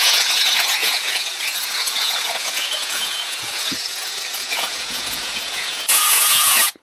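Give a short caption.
Hedge trimmer running as its blades cut through dense leafy hedge.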